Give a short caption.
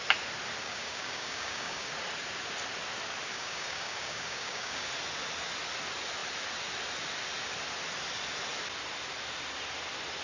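Steady hissing forest background noise.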